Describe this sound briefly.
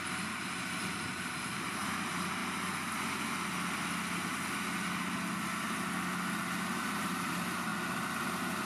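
Belarus MTZ 1221.2 tractor's six-cylinder turbodiesel running steadily under load while it pulls a mounted reversible plough through the soil.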